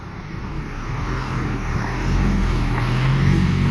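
A motor vehicle's engine running and growing steadily louder, with a low, fairly even pitch.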